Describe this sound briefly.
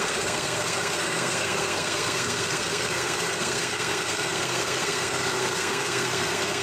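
Caterpillar 637 twin-engine scraper's diesel engines running hard while it loads dirt in the cut, growing steadily louder as the machine comes closer.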